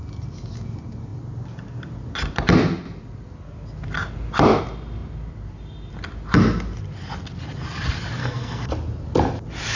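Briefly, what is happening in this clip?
Hands handling small plastic fans and their cardboard packaging on a tabletop.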